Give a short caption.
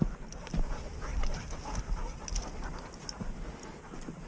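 Working springer spaniel panting close by, mixed with footsteps crunching and clicking on loose stones and brush.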